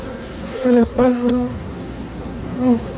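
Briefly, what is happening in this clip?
Honey bees buzzing close to the microphone around a queen clip held over an open hive: a steady hum that swells now and then.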